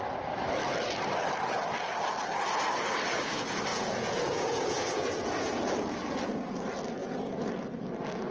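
Twin GE F404 turbofan engines of a CF-188B Hornet fighter jet at high power as it climbs past low overhead. The noise builds to its loudest about halfway through, with its pitch falling as the jet passes.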